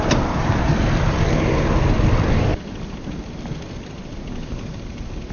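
Wind noise on the microphone of a moving bicycle, loud and low. It cuts off suddenly about two and a half seconds in, giving way to a much quieter low rumble as the bicycle rolls through a concrete parkade.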